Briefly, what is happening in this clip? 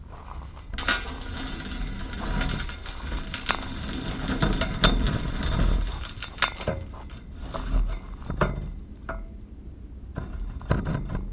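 Knocks, clinks and rattles of a 20-foot pole being raised with a GoPro mounted on top, the handling noise carried straight to the camera.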